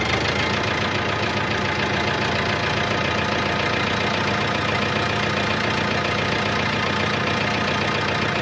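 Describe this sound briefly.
David Brown 990 tractor's four-cylinder diesel engine running steadily just after starting, on its freshly rebuilt injector pump.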